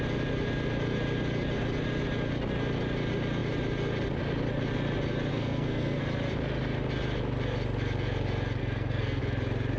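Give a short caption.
Quad bike (ATV) engine running steadily under way, with a continuous even hum and no letup.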